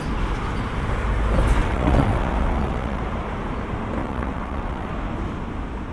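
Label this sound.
traffic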